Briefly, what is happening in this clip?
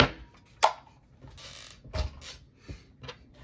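Metal parts of a VFC MP5 gas blowback airsoft rifle clicking, clacking and scraping as it is taken apart by hand to get the bolt carrier and recoil spring out. The clicks and knocks come irregularly, some sharp and loud, with short sliding scrapes between them.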